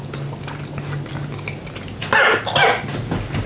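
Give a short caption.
A man chewing a mouthful of food with small wet clicks.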